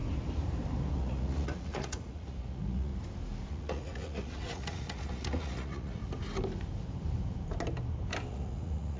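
A vinyl record and turntable being handled: soft clicks and knocks as the record goes onto the platter and the tonearm is moved, over a low steady hum. Near the end the stylus drops with a click and a steady faint hiss of record surface noise begins.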